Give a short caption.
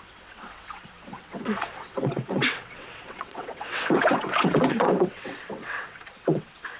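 A wooden rowboat knocking and shifting in the water as a person clambers into it from a bridge piling.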